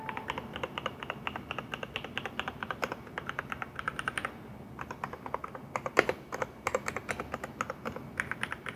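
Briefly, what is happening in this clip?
Fast, continuous typing on a custom mechanical keyboard with an acrylic case and vintage Cherry MX Black linear switches on 55 g springs.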